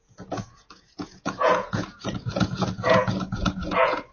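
A dog barking repeatedly, about two barks a second, starting about one and a half seconds in.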